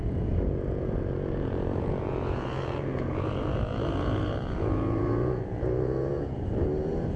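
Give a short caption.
Peugeot Speedfight 100 scooter with a tuned two-stroke racing engine, heard from on board as it rides. Its engine note climbs in pitch and drops back through repeated accelerations.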